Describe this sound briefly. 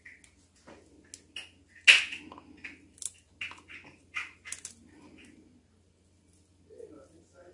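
Pomegranate seeds being picked out by hand and dropping into a plastic bowl: faint, scattered clicks and light taps.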